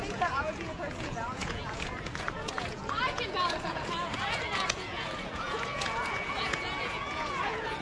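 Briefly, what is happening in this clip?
Indistinct voices at a distance, chatter and a few drawn-out calls, over a steady low rumble, with a few sharp clicks.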